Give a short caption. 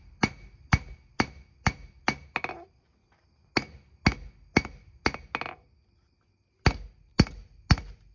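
Hand hammer striking hot leaf-spring steel on an anvil, drawing out a knife blade.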